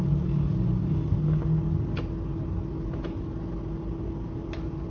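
A steady low background hum, with three faint clicks of a plastic spoon against a plate as food is scooped up.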